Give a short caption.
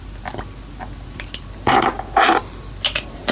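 Plastic bottle being handled.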